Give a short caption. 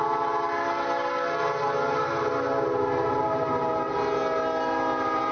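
A Norfolk Southern SD40 diesel locomotive's air horn blowing long, nearly unbroken blasts as a steady chord of several notes, with the rumble of the train beneath it.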